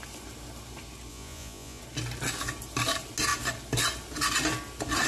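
Metal spoon scraping and stirring seasoned bacon grease in a cast-iron skillet, in quick repeated strokes that start about two seconds in, with the grease sizzling.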